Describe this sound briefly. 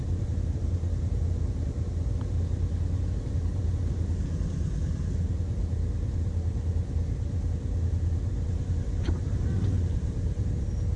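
Kawasaki KVF 750 Brute Force's V-twin engine running steadily at low revs as the quad crawls along a muddy trail.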